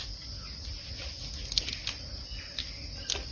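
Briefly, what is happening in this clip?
Steady high-pitched insect drone, crickets or cicadas.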